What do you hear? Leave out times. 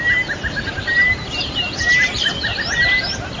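Many small birds chirping and twittering at once.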